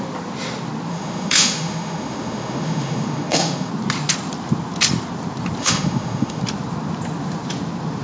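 Sharp clacks of an M14 rifle being handled in a ceremonial rifle inspection: a series of single snaps under a second apart, the loudest about three seconds in.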